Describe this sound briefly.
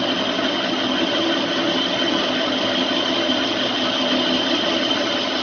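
Metal lathe running steadily while a boring bar cuts inside a spinning metal workpiece.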